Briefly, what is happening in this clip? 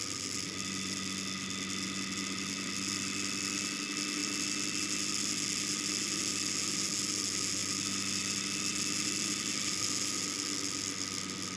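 A vehicle's engine running steadily while driving, heard from on board under a steady hiss of road and wind noise.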